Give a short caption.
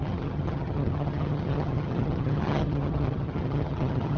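Wind buffeting the microphone of a camera mounted on a moving vehicle, mixed with the vehicle's road and tyre noise: a loud, steady, low rush.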